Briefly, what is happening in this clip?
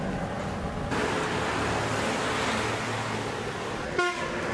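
Roadside traffic: a bus passing close with engine and tyre noise.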